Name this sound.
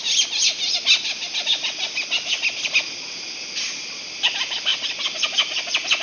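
animal call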